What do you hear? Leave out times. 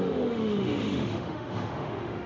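Street traffic noise, steady.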